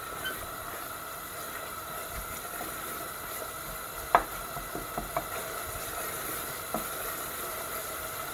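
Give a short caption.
Onion-tomato masala sizzling steadily in a stainless steel saucepan as the spices fry, stirred with a wooden spoon that knocks sharply against the pan several times.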